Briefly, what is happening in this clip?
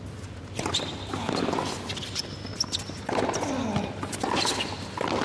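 Tennis rally on a hard court: the ball struck back and forth by racquets, each hit a sharp pop, with ball bounces in between.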